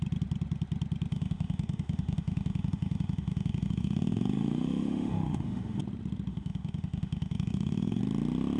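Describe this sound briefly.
Honda Shadow VT600's V-twin idling loud through a straight MCJ flap exhaust with no dB-killer, flap closed.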